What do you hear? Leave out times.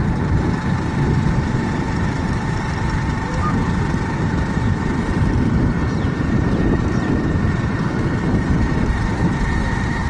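A vehicle running along a road, heard from on board: a steady low rumble of engine and road noise with a faint steady whine over it.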